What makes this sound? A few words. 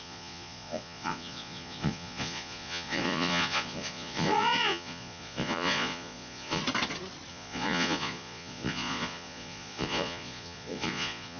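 hoe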